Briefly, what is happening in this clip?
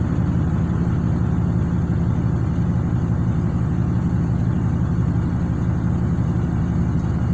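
A vehicle engine idling steadily, with an even low hum heard from inside the cab.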